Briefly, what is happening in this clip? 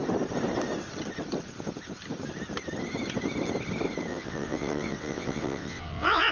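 Mountain bike rolling down a rough dirt trail, heard from a camera mounted on the handlebar: a continuous rattle and crunch of the tyres and bike over the bumps.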